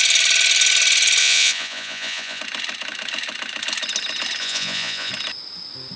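Cordless water flosser running in normal mode: its pump motor buzzes steadily under the hiss of the water jet. It cuts off sharply about one and a half seconds in, leaving a quieter rhythmic sound, and crickets start chirping in the last couple of seconds.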